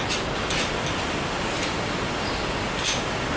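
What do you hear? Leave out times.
Scattered light clicks and taps, irregularly spaced, over a steady hiss of room noise.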